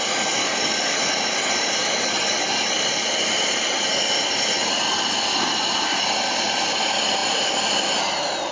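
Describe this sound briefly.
AGARO 800W handheld mains vacuum cleaner running at full power with a steady whine while its nozzle sucks debris off a carpeted car floor mat.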